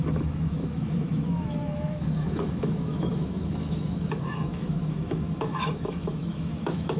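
Rice-flour batter cooking on a hot electric griddle: scattered sharp crackling clicks over a steady low hum. The clicks come more often near the end, as a metal spatula lifts and folds the bread.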